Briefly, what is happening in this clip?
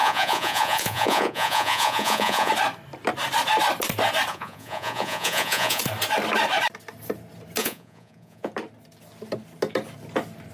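Wood being worked by hand with scraping, rubbing strokes. The first stretch is continuous.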